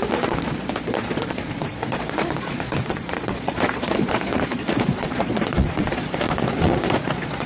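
Irregular rustling and crackling of fresh leafy fodder being pushed into a wooden feeding trough while goats pull at it and feed. A thin, high, pulsing chirp runs in the background, with a break of about a second and a half near the start.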